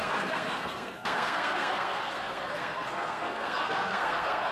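Studio audience laughing, a sitcom laugh track that swells suddenly louder about a second in and keeps going.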